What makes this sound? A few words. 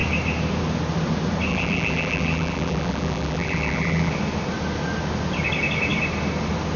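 bird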